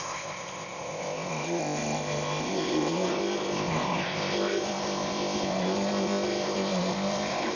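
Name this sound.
car engine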